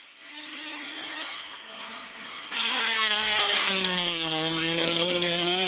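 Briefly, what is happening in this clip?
Honda Civic rally car's engine approaching hard at high revs.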